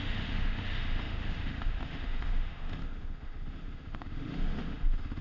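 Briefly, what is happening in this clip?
KTM 990's V-twin engine ridden over a rough gravel and rock track, its note rising and falling with the throttle, with stones clattering and knocking under the tyres and chassis.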